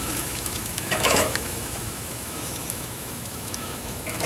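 Sauced country-style pork ribs sizzling on a hot grill grate, a steady crackling hiss, with a short louder noise about a second in.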